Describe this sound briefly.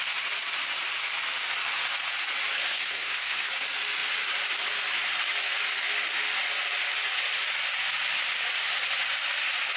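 Model train of the Seibu 9000 series running along the layout track: a steady hiss-like running noise of wheels and small motor, with a faint hum under it.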